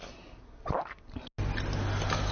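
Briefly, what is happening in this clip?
Close-miked biting and crunching of moulded coloured ice.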